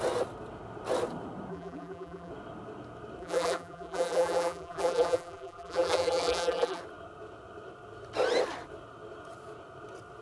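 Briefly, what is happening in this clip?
Toy radio-controlled tank's small electric drive motor and plastic gearbox whirring in repeated short bursts as it is driven in stops and starts.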